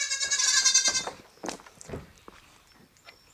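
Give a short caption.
Goats bleating.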